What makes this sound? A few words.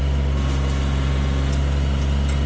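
tractor engine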